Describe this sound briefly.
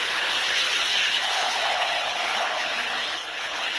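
A pack of two-stroke Parilla racing kart engines running at high revs in a dense, steady buzz.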